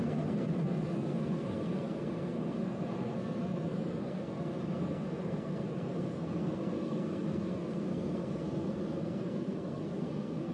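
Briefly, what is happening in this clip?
Automatic car wash heard from inside the car's cabin: hanging cloth wash strips sweeping over the windshield.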